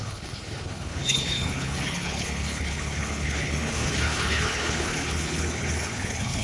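Motor vehicle engine running nearby, a low rumble that grows louder through the middle and cuts off abruptly near the end.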